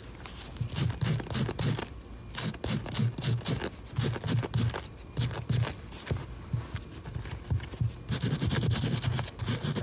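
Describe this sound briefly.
Small wire brush scrubbing steel nail setters wet with mineral spirits: quiet, irregular runs of short scratching strokes.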